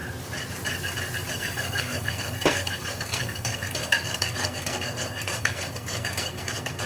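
Metal ladle scraping and clattering rapidly round an aluminium pan as spices are stirred into onions frying in oil, with a light sizzle, the bhuna stage of cooking out the masala. There is one louder knock of ladle on pan about two and a half seconds in, over a steady low hum.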